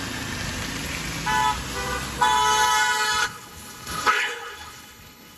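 A vehicle horn honking in street traffic: two short toots about a second in, a longer toot of about a second, then one more short toot. A passing vehicle's engine rumbles at the start.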